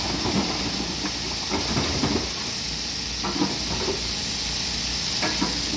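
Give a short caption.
Hyundai 215 excavator at work: its diesel engine runs steadily under a constant hiss, with intermittent knocks and clatter several times, typical of the bucket digging and dumping material.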